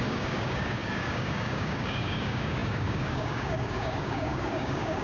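Steady street traffic noise from motorbikes and cars. About halfway through, an emergency vehicle's siren starts wailing rapidly up and down, about three swoops a second.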